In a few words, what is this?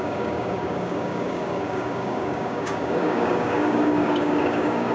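metal lathe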